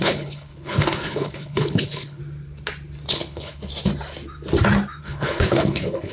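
Kittens scratching and bumping on a cardboard box: irregular scrapes and soft knocks on the cardboard, with one kitten shut inside the box and another clambering on its lid.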